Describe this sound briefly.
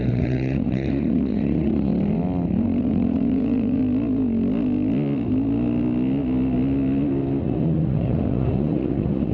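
Motocross bike's single-cylinder engine at racing speed, close up from a helmet-mounted camera. It revs up and drops back again and again through gear changes.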